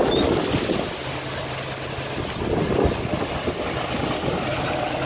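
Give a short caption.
John Deere 5103S tractor's three-cylinder diesel engine running steadily under load, pulling a disc plough through dry soil. There are a couple of brief gusts of wind on the microphone.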